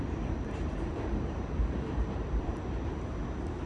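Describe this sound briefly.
R46 subway car running along the track, heard from inside the car: a steady rumble of wheels and running gear, with a thin, steady high-pitched tone over it and a few faint clicks.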